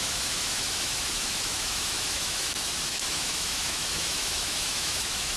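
Waterfall: a steady, even rush of falling water splashing onto rocks.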